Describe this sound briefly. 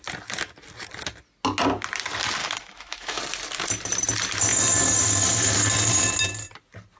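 Plastic candy bags crinkling and tearing open, in repeated bursts.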